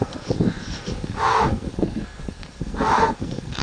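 A skier's heavy breathing, a loud breath about every second and a half, over the crunch and scrape of skis moving through snow.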